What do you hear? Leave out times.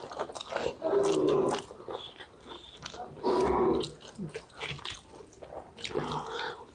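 Close-up chewing and mouth sounds of two people eating rice and cabbage curry by hand, with soft clicks as fingers mix rice on steel plates.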